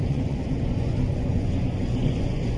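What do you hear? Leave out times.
Large container ship passing close while under way, its machinery giving a steady low rumble over a soft hiss of water.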